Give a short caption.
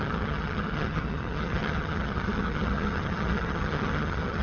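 Motorcycle ridden at a steady road speed, heard from a camera on the bike.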